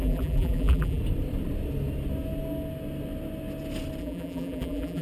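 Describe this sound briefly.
Volvo EC140BL excavator's diesel engine and hydraulics working, heard from inside the cab as the machine swings and positions its bucket, with occasional clanks and rattles.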